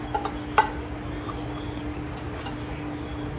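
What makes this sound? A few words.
spoon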